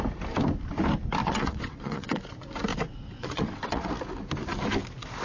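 Irregular clicks, knocks and rustling from a hand handling a Traxxas X-Maxx RC monster truck.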